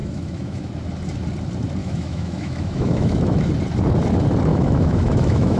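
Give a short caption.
Kubota DC-105X rice combine harvester running as it cuts and threshes: a steady engine hum under machinery noise.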